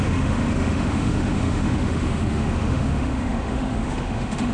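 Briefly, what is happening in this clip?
Car engine and tyre noise heard from inside the cabin while driving slowly.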